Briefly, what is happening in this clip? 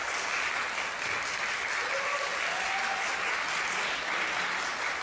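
Concert-hall audience applauding as the performers walk on and bow.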